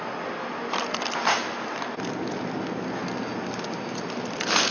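Plastic produce packaging crinkling as it is handled: short rustles about a second in and again near the end, over steady background noise.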